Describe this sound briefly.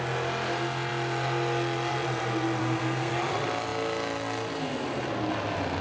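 V-8 pulling tractor engine running hard under load while dragging a weight-transfer sled.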